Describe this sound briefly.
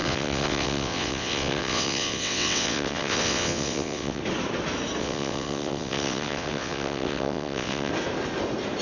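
Double-stack intermodal freight train's well cars rolling past: a steady rumble and clickety-clack of steel wheels on the rails.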